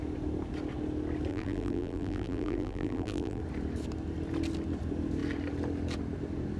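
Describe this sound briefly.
A boat's engine running with a steady low drone, with scattered light clicks over it.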